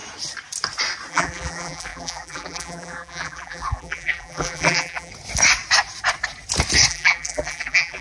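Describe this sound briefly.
A small wire-haired dog being scratched and ruffled by hand.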